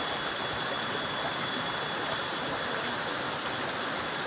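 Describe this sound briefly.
A shallow stream flowing steadily over stones, running without a break.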